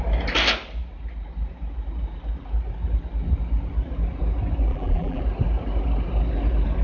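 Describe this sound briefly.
Heavy self-loader truck's diesel engine running steadily with a deep rumble, with a few knocks on top.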